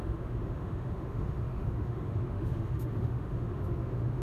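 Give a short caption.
Steady rumble of a car driving along a highway, heard from inside the cabin: engine and road noise.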